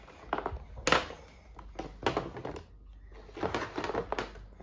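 A cardboard toy box being rummaged through by hand: irregular rustles and knocks of the cardboard packaging, the loudest about a second in and a busy patch near the end.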